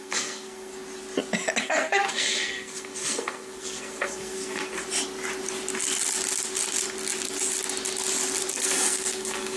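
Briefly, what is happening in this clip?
Plastic baby toy clattering and knocking on a wooden floor as it is handled.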